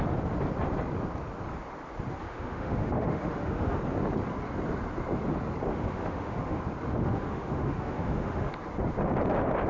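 Wind buffeting the microphone of a camera carried on a moving bicycle: a loud, uneven low rumble that swells stronger shortly before the end.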